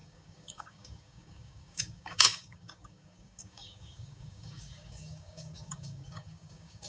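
Scattered small clicks and taps of makeup items being handled, such as a plastic compact case, with one sharp, louder click about two and a half seconds in, over a steady low hum.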